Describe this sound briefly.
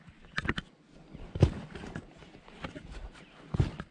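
A digging spade being driven into dry, rock-hard pasture turf to cut out a target: a string of irregular thuds and scrapes, a few sharp strikes standing out.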